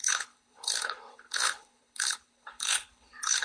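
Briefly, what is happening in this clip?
A small hand ratchet clicking in short, evenly paced strokes, about thirteen of them, as it unscrews a hose clamp on a heater hose.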